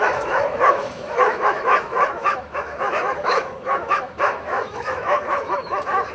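Many kennelled dogs barking at once, their short calls overlapping without a break.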